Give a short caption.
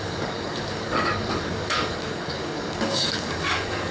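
A metal spoon clinking and scraping against a kadai as food is stirred, with a faint sizzle of frying underneath.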